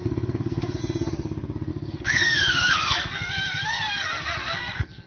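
Electric motors and gearing of a radio-controlled Volvo toy excavator working its boom, arm and bucket while digging into soil. A fast low grinding buzz gives way about one and a half seconds in to a louder high whine that wavers in pitch, drops out briefly near the end and starts again.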